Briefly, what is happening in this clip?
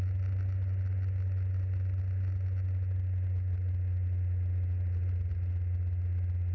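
Motorcycle engine running at a steady, even pace with a loud low hum, under a haze of wind and road noise.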